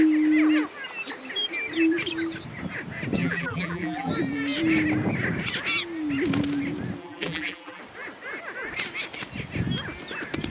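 Greater prairie chickens calling on a lek: a low, hollow booming note held for a second or two and repeated every few seconds, over many short, higher cackling calls from the males, with a run of sharp clicks near the end.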